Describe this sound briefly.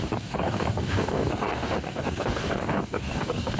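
Wind buffeting the microphone of a camera carried by a skier on the way down, mixed with the hiss and scrape of skis on packed snow.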